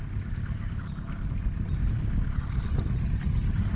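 25 hp outboard motor running steadily at trolling speed, with water churning in its wake.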